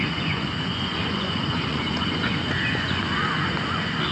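Outdoor park ambience: a steady noise bed with a thin, steady high whine, and faint chirping calls around the middle.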